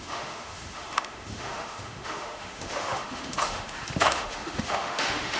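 A horse cantering on soft arena footing: muffled, irregular hoofbeats that grow louder as it passes close by, about halfway through, with a couple of sharp clicks early in the sequence.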